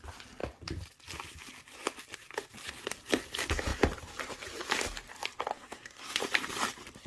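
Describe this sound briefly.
A yellow padded mailer being crumpled and torn open by hand.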